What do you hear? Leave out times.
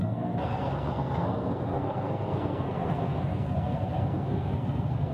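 Loud car engine and exhaust running steadily at a constant low pitch, without revving.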